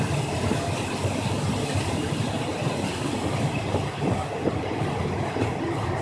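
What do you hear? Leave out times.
Train running along the track, heard from aboard a carriage: a steady rumble and rush of wheels on rail.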